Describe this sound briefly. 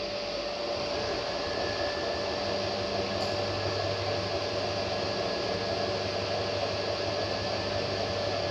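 Hotpoint front-loading washing machine running.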